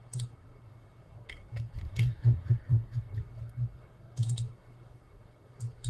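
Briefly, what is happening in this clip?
Computer mouse clicking. There are a few separate clicks.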